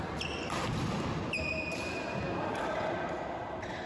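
Play on an indoor court in a large hall: a sharp hit about three quarters of a second in and a few short squeaks, over a steady murmur of voices.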